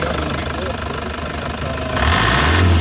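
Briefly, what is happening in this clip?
Toyota Hiace 3.0-litre four-cylinder diesel engine idling and revved in short throttle blips, each rising and falling back to idle.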